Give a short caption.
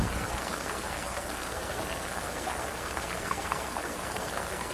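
Steady rushing of a creek running over rocks.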